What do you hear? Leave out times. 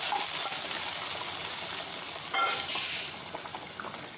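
Oil with fried onions sizzling as it is poured into the hot nihari in a pressure cooker pot.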